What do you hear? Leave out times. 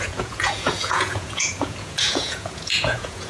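Chopsticks and a metal fork clicking and scraping against a saucepan of pasta, with chewing. There are many small clicks and knocks, and a few louder scraping bursts.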